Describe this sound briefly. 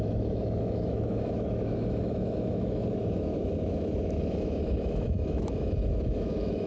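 Traxxas TRX-4 RC crawler's Hobbywing Fusion Pro brushless motor and drivetrain running as the truck drives over gravel.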